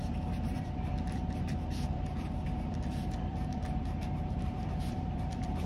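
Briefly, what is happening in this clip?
Pen writing on paper: faint, scattered scratching strokes over a steady background hum that carries a thin constant tone.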